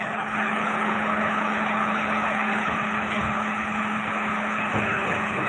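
Diesel engine of a Doosan 500LCV excavator running steadily, an even hum with engine noise.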